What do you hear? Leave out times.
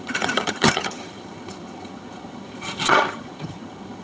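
Kitchen knife cutting strawberries on a plastic cutting board.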